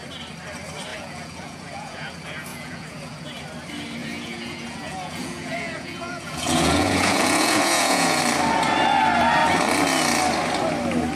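Lifted square-body pickup truck's engine running, then revving hard from about six seconds in as it pulls the weight sled, with the crowd shouting. The pull ends with a broken driveshaft.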